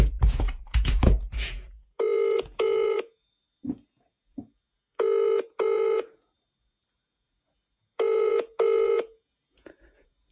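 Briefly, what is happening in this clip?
British telephone ringback tone.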